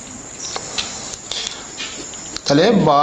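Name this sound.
cricket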